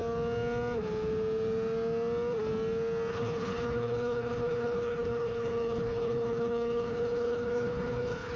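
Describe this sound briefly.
Yamaha R6 inline-four engine pulling hard under full throttle, its pitch climbing steadily out of a corner.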